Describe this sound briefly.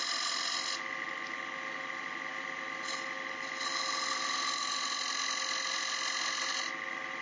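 Wood lathe running with a steady motor whine while a beading tool scores grooves into a spinning maple platter.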